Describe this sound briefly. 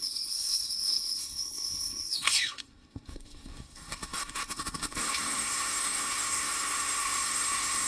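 Compact trim router running at high speed with a steady high whine that wavers slightly under load as its bit recesses the MDF speaker baffle.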